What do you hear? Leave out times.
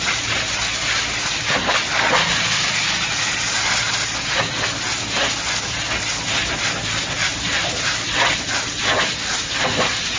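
Pressure-washer jet spraying water against the sheet-metal side panels of a box truck: a faint, steady hiss with scattered spatters.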